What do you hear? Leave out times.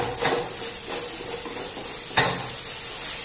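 Wooden spatula scraping and tapping against a nonstick kadhai in irregular strokes as a spiced masala paste is stirred and fried in oil, over a steady sizzle. This is the masala being sautéed in the tempering before the chicken is added.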